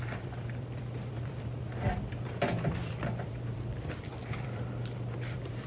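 A person chewing a mouthful of food, with faint soft wet mouth sounds and a few small smacks, over a steady low hum.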